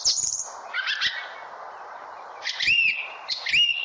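Birds calling: a run of short, rising whistled calls, the last three hooking up and holding a steady note for about half a second each. Light clicks of a knife and spoon against a steel mixer jar come early on, over a steady background hiss.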